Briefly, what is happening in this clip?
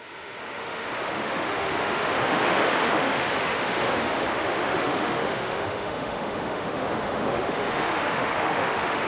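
Ocean surf: waves washing in.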